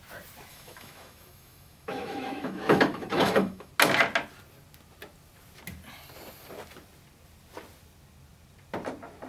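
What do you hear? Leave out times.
Metal knocks, clunks and scraping as a flat-screen TV's mounting arms are hooked onto a wall bracket.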